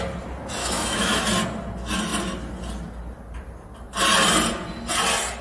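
Metal adjustable angle square sliding and scraping on the saw's galvanized steel work table and side rail, in several short scrapes, the loudest about four seconds in.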